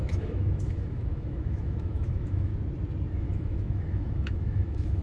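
Steady low background rumble with a few faint, scattered clicks and taps as the drill's motor and brush parts are handled and seated in its plastic housing.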